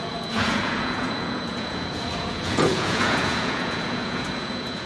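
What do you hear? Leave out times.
Heavy-gauge purlin roll forming machine running, its roller stations and roller-chain drive turning with a steady mechanical running noise and a constant high whine above it. Five sharp metallic clanks are spread through it.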